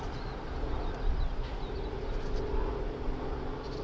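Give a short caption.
Steady low drone of a cargo ship's engine, holding several constant low tones, over outdoor background noise.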